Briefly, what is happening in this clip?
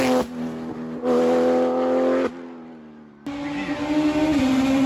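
Rally car engines revving hard as cars pass on a stage road, the engine note climbing through the gears and dropping as each car goes by, broken off abruptly a few times.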